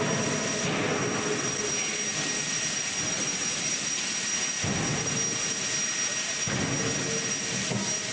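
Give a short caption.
CNC fully hydraulic close-die forging hammer (31.5 kJ) at work.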